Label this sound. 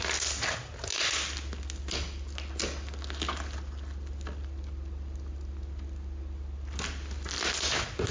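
slime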